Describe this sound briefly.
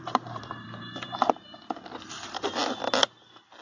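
Flathead screwdriver scraping and clicking against the plastic door-panel trim around a Chevrolet Impala's power-window switch as the trim is pried loose: a run of irregular scrapes, clicks and taps.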